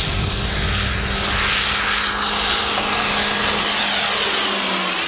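Light propeller airplane flying low past, its engine and propeller droning steadily, with the pitch dropping slightly near the end as it goes by.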